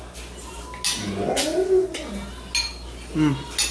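Spoons clinking lightly against bowls while eating fruit. About a second in comes a drawn-out 'mmm' of enjoyment that rises and falls in pitch, and a short 'mm' near the end.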